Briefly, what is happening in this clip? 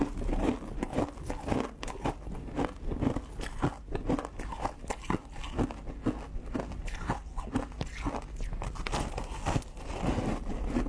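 Shaved ice being bitten and chewed in chunks: a continuous run of crisp crunches and crackles.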